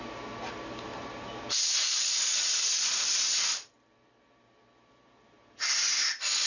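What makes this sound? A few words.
air blow gun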